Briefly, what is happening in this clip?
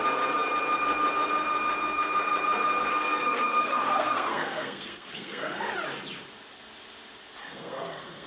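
CNC router's stepper motors driving the gantry along the table.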